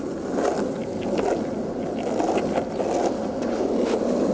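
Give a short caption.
Longboard wheels rolling on pavement: a continuous rough rumble with scattered sharp clacks.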